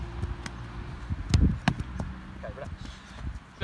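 A football being served and caught in goalkeeper training: a few dull knocks of the ball, the two sharpest close together about halfway through, over wind rumbling on the microphone.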